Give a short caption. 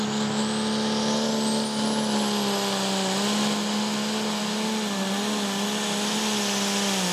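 Ford 9600 pulling tractor's turbocharged diesel engine running flat out under load.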